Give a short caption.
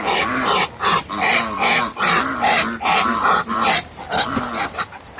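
Muscovy ducks hissing and huffing in quick, repeated breathy puffs.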